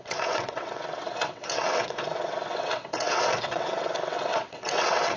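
Rotary dial of an ITT 554 telephone being wound round and whirring back on its return, several digits in a row with short pauses between them. Each return runs smoothly, the sign of a dial in good working order.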